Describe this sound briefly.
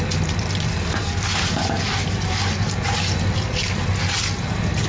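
Raw rice being washed by hand in water in a plastic bowl: grains rubbed and swished in quick, irregular scrapes and splashes, over a steady low hum.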